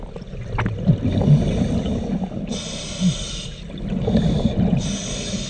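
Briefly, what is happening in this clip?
Scuba diver breathing through a regulator underwater.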